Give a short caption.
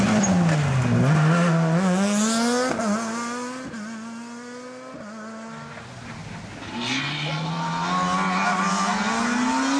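S2000 rally cars' two-litre four-cylinder engines at full throttle on a rally stage, the pitch climbing through the revs and dropping again at each gear change or pass-by.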